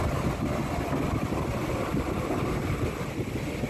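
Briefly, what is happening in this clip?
Machinery running: a steady mechanical noise with no clear tone.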